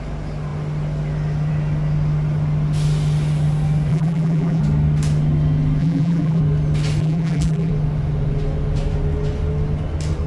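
Cabin sound of a Bombardier Innovia APM 100 rubber-tyred people mover pulling away and gathering speed: a steady motor hum sets in right away, with a whine that rises in pitch as it accelerates. Sharp clicks come every second or two as it runs along the guideway.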